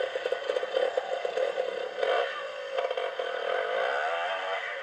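Yamaha 250 air-cooled two-stroke trials motorcycle engine revving in short uneven bursts as it is ridden over rocks. A longer rising and falling engine note comes about three and a half to four and a half seconds in.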